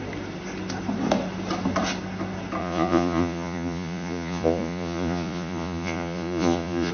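Young Australian Kelpie puppies moving and wrestling on fleece bedding: faint, scattered patters, scuffles and small clicks.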